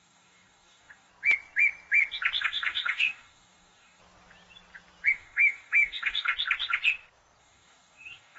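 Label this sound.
bird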